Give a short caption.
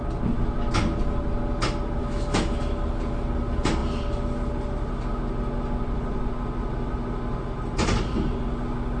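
Diesel railcar cab ride: a steady hum from the engine and running gear, with a few sharp clicks or knocks at irregular intervals.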